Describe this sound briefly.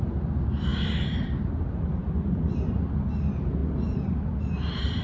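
A steady low rumble of outdoor background.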